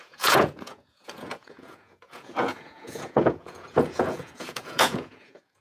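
Clunks and scraping as plastic and metal parts of a split-system air conditioner's indoor unit are worked free by hand: a string of short, sharp knocks, the loudest about half a second in and about five seconds in.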